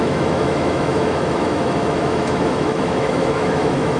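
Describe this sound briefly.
Boeing 717-200's Rolls-Royce BR715 turbofan heard inside the cabin from a window seat right beside the rear-mounted engine. It makes a steady jet drone with a strong constant hum, unchanging throughout.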